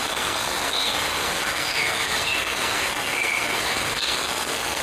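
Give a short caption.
Scattered woodland birdsong, many short chirps and calls, over the steady hiss of a trail camera's built-in microphone.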